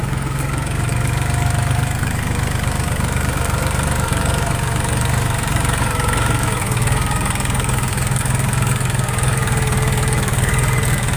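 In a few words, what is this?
tractor engine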